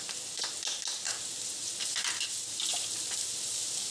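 Chopped onions sizzling in hot oil in a nonstick pan, with a series of sharp clicks and scrapes of utensils on the pan as the onions are tipped in and stirred.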